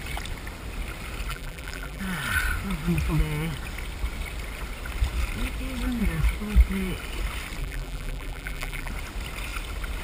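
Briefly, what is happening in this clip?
Water splashing and rushing along the bow of a paddled kayak as it moves through choppy water, with a low steady rumble underneath.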